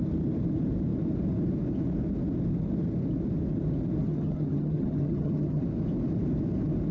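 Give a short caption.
Steady, even low rumble inside the cabin of a Boeing 737-700 taxiing on the ground: its CFM56 jet engines run steadily at low thrust while the airframe and wheels rumble over the taxiway.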